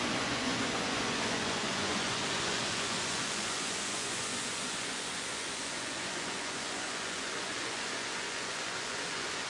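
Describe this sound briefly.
A geared steam logging locomotive hauling a short train past at close range: a dense rush of steam exhaust and running gear.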